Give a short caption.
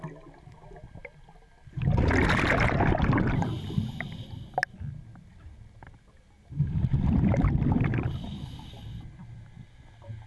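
A scuba diver's regulator underwater, releasing bubbles with each exhaled breath.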